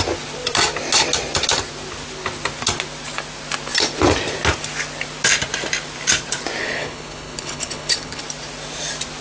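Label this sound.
screwdriver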